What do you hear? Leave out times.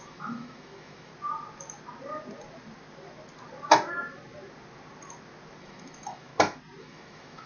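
Computer mouse clicks.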